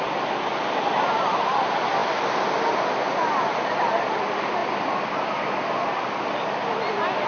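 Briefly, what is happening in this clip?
Small surf washing steadily onto the shore, with faint indistinct voices of people and children on the beach.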